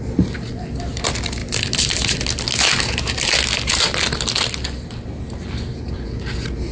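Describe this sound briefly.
Foil wrapper of a Magic.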